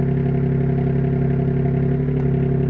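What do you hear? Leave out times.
Forklift engine running steadily under load as it lifts a heavy boat hull.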